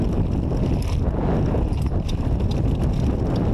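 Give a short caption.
Wind rumbling over the camera microphone as a mountain bike rolls down a gravel double track, with the tyres crunching over stones and frequent short rattles and clicks from the bike.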